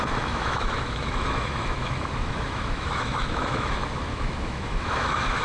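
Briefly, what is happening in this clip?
Small waves washing and splashing against the foot of a concrete seawall, coming in irregular surges, with wind blowing across the microphone.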